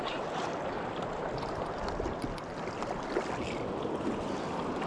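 Shallow mountain river rushing steadily over rocks, with a few faint small splashes and clicks.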